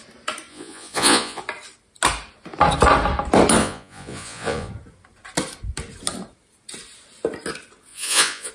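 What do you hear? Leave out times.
Nails being pulled out of cedar boards with pliers: a long series of short, sudden pulls at irregular intervals, each steel nail drawing out of the wood.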